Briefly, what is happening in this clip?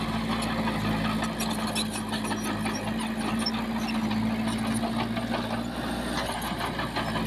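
Diesel engine of heavy earthmoving machinery running steadily, its pitch shifting slightly as the load changes, with a continual metallic rattle.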